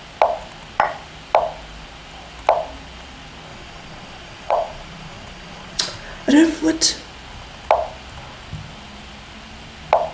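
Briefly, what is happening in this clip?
Lichess online chess board's move sounds: about twenty short wooden knocks, one for each move, coming at an uneven quick pace as both players move rapidly in a bullet game.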